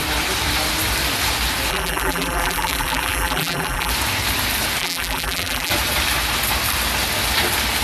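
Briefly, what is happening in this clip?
Hot oil sizzling and bubbling steadily in a commercial deep fryer as battered chicken fries.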